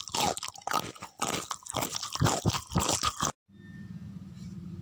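Loud, close-up crunching and chewing eating sounds, a quick run of crisp bites that cuts off abruptly about two-thirds of the way in, followed by a quieter steady low hum of room tone.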